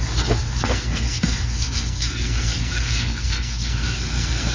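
Folded paper towel wiped along a rubber-covered car window belt trim, cleaning it with wax and grease remover: faint rubbing and scuffing, with a low steady hum beneath.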